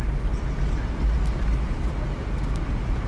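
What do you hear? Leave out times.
Road noise inside a moving car's cabin: a loud, steady low rumble of tyres and engine.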